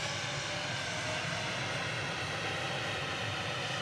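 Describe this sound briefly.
Boeing 787 Dreamliner's twin turbofan engines at takeoff thrust during the takeoff roll.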